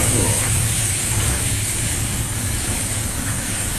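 Steady high hiss with a low hum underneath, and one short faint sound right at the start.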